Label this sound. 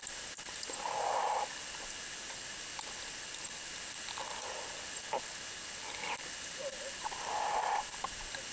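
diver breathing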